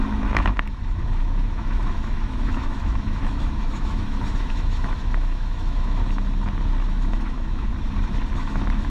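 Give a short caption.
Polaris RZR XP 1000 side-by-side's parallel-twin engine running steadily while driving over a rough dirt trail, with a continuous deep rumble and a few short knocks.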